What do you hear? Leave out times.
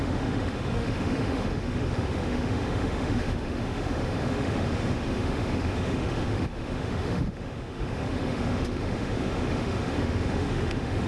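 CB&Q E5 diesel locomotive, with its twin EMD 567 engines, running as it approaches at the head of a passenger train: a steady, even rumble.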